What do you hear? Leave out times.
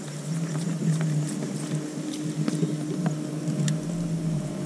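Low steady hum of a boat motor, most likely the bow-mounted electric trolling motor holding the boat along the bank. Small scattered clicks and ticks from the rod and reel sound over it.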